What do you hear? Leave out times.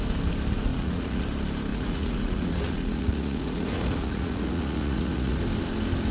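Briggs & Stratton single-cylinder four-stroke kart engine at racing speed, heard onboard, its pitch rising and falling as the throttle is opened out of corners and eased into them.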